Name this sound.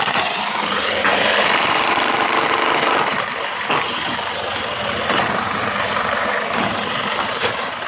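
demolition hammer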